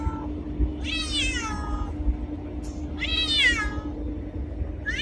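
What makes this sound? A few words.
cat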